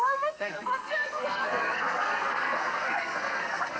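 Studio audience laughing and chattering, many voices overlapping, swelling into a dense crowd laugh after about a second.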